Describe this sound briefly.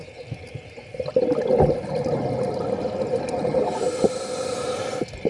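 Scuba diver breathing through a regulator.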